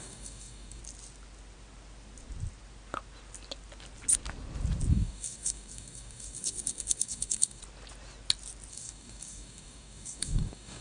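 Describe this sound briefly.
Close-miked ASMR mouth and handling sounds while tasting flavoured sugar from small plastic fruit-shaped containers.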